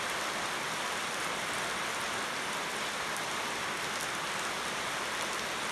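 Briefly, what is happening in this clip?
Heavy rain falling steadily on leafy shrubs and a flooded paved yard: a dense, even hiss of drops hitting leaves and standing water, with no thunder.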